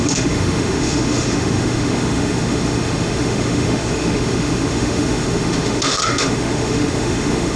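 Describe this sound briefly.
A metal pot of quench liquid being handled and set down beside the anvil: a few light metal knocks.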